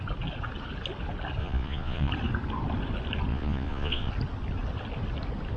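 Small waves lapping and splashing against shoreline rocks, with faint scattered splashes over a low rumble of wind on the microphone.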